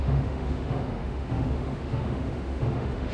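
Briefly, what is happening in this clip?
Steady low diesel rumble of heavy construction machinery.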